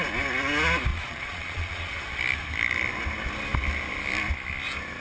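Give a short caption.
Dirt bike engine revving hard and dropping back repeatedly as the rider works the throttle and gears around a motocross track, its pitch climbing and falling several times.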